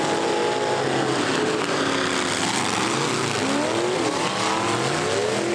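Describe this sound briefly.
Several dirt-track race car engines running low and steady.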